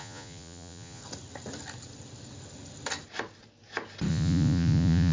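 Pot of broth with fried fish bubbling at a simmer, a soft steady hiss, with a few sharp knocks about three seconds in. From about four seconds in, a loud, steady, low motor engine hum takes over.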